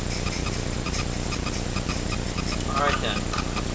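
Clockwork ticking of a small wind-up toy's spring motor running down: a steady, even ticking.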